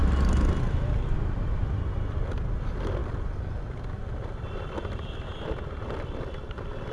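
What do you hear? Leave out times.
Riding noise from a Hero Maestro scooter heard from a helmet-mounted camera.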